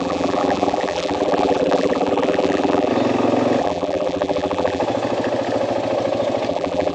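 KTM 500 dirt bike's single-cylinder four-stroke engine running steadily under way, then easing off to a slow, pulsing idle about three and a half seconds in as the bike pulls up.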